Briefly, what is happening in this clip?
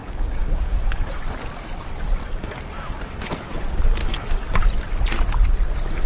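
Wind buffeting the camera microphone in a gusting low rumble, over the wash and trickle of shallow sea water among rocks.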